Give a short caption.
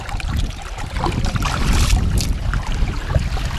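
Wind buffeting the microphone over small waves lapping against a stony marl lakeshore, with a few brief splashes.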